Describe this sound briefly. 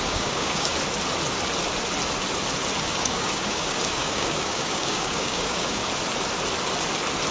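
Heavy rain pouring steadily onto a wet paved street, an even hiss of drops splashing with no breaks.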